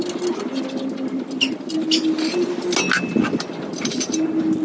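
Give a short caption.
Steel frame parts of a concrete mixer stand being handled and fitted together: light metal clinks and knocks.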